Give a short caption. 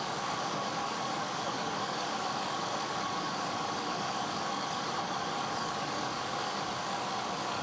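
JQ9060 laser cutting machine running steadily during its pen-marking pass: an even mechanical hum with a few faint steady whining tones.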